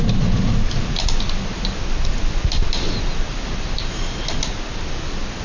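Scattered light clicks and taps, about a dozen over six seconds at uneven spacing, over a faint low room hum.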